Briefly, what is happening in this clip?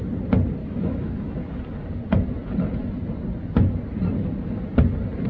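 Aerial fireworks bursting.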